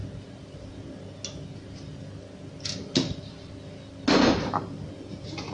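Kitchen handling noises: a few sharp clicks and knocks, the loudest a little over four seconds in with a short ringing tail, over a faint steady hum.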